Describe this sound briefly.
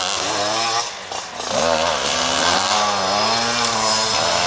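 Enduro dirt bike engines revving as several bikes ride past one after another, the engine pitch rising and falling again and again with throttle and gear changes.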